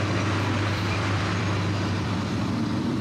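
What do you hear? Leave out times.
Race vehicles rolling slowly past a roadside crowd.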